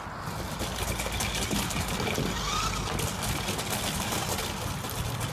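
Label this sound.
RC car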